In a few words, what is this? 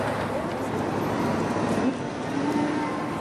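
street traffic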